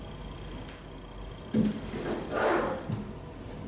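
A plastic toddler slide being gripped and shifted on a blanket, with rubbing and scraping about two seconds in and a short knock near the end.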